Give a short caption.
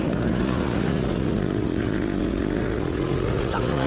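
Off-road motorcycle engines running and revving unevenly on a steep dirt trail climb, with voices calling out over them.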